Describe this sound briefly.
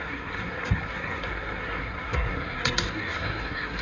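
Wind buffeting the microphone on an open boat, over a faint steady hum, with a few light clicks and taps from handling fishing tackle.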